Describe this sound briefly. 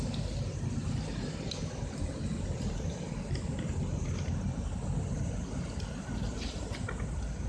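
Steady low outdoor background rumble with scattered faint clicks.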